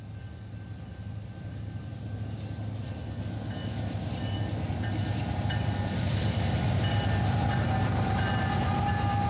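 Union Pacific diesel-electric freight locomotives approaching and passing close by. Their engine rumble grows steadily louder, with thin steady high tones over it from about three and a half seconds in.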